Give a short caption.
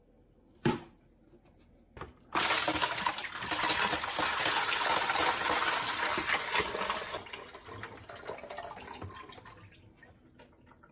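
The snap-on plastic lid of a five-gallon bucket being pried off, giving about ten sharp snaps and cracks as its tabs pop free.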